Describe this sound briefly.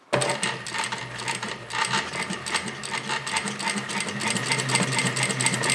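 Juki DDL-5550 industrial lockstitch sewing machine on a servo motor, sewing through denim.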